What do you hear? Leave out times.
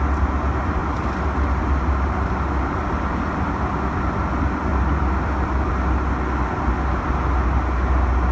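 Steady in-flight cabin noise of a Boeing 737-900 airliner: engine and airflow noise heard from a window seat, a deep even drone under a steady hiss.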